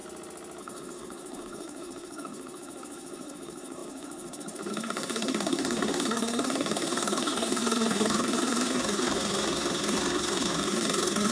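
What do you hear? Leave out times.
Small Burnac Vulcan toy steam engine running steadily on live steam with a fast mechanical beat.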